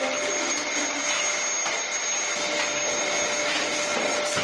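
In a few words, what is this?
vacuum cleaner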